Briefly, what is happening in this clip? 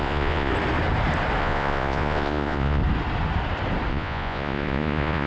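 Wind rushing over a head-mounted action camera's microphone on a moving bicycle, a steady loud noise with a low rumble that swells and fades, and a few short knocks along the way.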